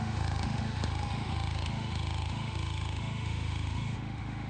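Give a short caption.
Small petrol engine of a Yamabiko tracked forest work carrier running steadily under the load of logs it is hauling.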